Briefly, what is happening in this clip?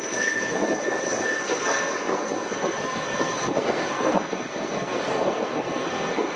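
Airbus A300-600R freighter's Pratt & Whitney PW4158 turbofans running during the landing roll, a steady jet noise with several high whining tones that slowly drift lower.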